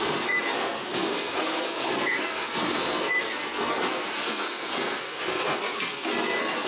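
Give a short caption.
Radio-controlled short course race cars running on a carpet track: a continuous whirr of motors and tyres with frequent knocks as the cars hit the boards and jumps, and short high beeps now and then.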